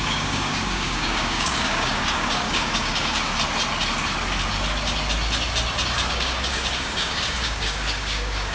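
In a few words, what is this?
bus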